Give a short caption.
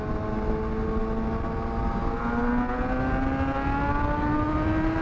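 Kawasaki ZX6R's inline-four engine through an Austin Racing GP1R aftermarket exhaust while riding.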